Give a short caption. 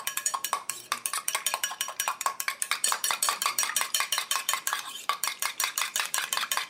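Small wire whisk stirring a watery mixture in a stainless steel saucepan: faint, rapid metallic ticking of the wires against the pan.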